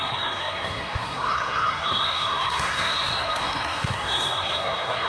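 Volleyballs thumping on the court floor and off players' arms, several times, over steady background chatter, with occasional thin high squeaks.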